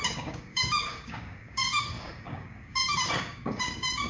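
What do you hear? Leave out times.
Rubber squeaky dog toy squeezed again and again, giving a string of short, sharp squeaks in an uneven rhythm.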